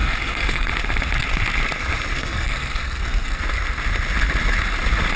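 A sled sliding down a packed-snow trail: a steady scraping hiss of the sled over the snow, with wind rumbling on the microphone and a few short clicks over bumps.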